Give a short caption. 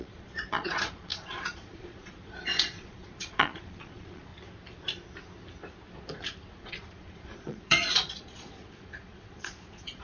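Light, scattered clicks and clatter of tableware during a meal, irregular and sparse.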